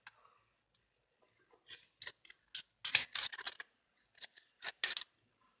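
Scissors snipping through a thin sheet of clear plastic: a run of short, crisp cuts starting about one and a half seconds in, in quick groups for about three seconds.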